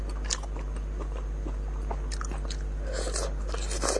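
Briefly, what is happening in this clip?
Close-miked eating: biting, gnawing and chewing spicy braised meat on the bone, with many small crunches and wet clicks at an irregular pace, over a steady low electrical hum.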